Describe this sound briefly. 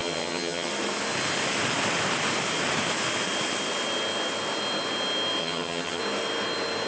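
AGARO Royal bagless upright vacuum cleaner running on a stone floor, its motor giving a steady whine with a few constant high tones.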